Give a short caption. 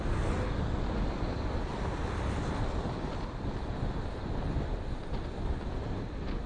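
Steady wind rushing over the microphone of a moving motorcycle, a constant low rumbling that buries any engine sound.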